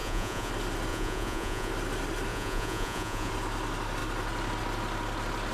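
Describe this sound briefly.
Fire engine's diesel engine running steadily with its fire pump engaged, a constant low hum.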